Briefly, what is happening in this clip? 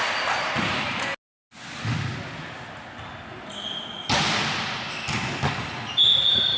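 Volleyball play in a large echoing gymnasium: the ball struck sharply several times, each hit ringing on in the hall.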